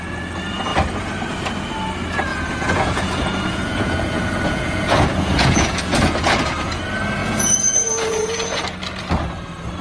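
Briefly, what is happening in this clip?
Automated side-loader garbage truck at work: the hydraulic arm whines with gliding pitch as it lifts and empties a wheeled trash cart, with several sharp clanks and bangs from the cart and arm, over the steady running of the diesel engine.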